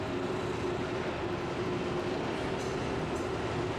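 Steady mechanical noise with a faint, constant low hum, unchanging in level.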